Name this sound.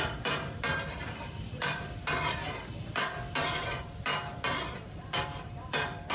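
spatula on griddle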